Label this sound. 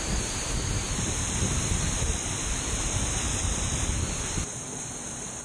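waterfall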